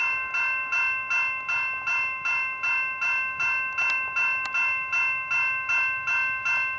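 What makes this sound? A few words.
crossing bell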